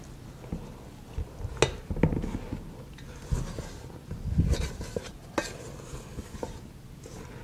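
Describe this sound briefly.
Wooden spoon working a stiff cookie dough with chopped pecans in a stainless steel mixing bowl: irregular knocks of the spoon against the bowl with soft scraping between them.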